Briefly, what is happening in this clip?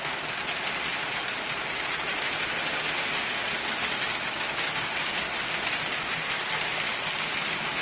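N scale model train running on its layout: a resin GE 70-Tonner on a Tomy-Tec mechanism pulling twelve Kato Daylight passenger cars. It makes a steady, fine rattle of small metal wheels rolling on the rails.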